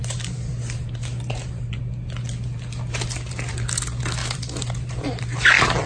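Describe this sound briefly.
A picture book being handled.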